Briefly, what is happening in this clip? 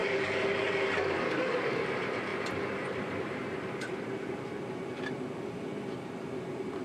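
Metal lathe switched on with a click.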